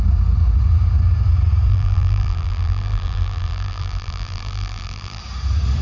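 Loud, deep bass rumble from a stage show's sound system; it eases off over a few seconds and swells back up about five and a half seconds in.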